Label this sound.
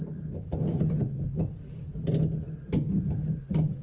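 wrench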